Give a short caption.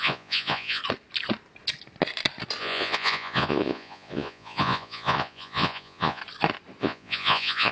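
Someone biting into and chewing a large, thin, star-shaped crisp wafer snack.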